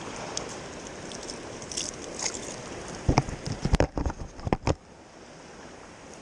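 Small waves washing in the shallows, with wind noise. About three seconds in comes a cluster of heavy thumps on the microphone lasting about a second and a half.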